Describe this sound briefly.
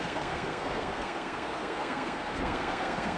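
Steady rushing of a fast-flowing river's current.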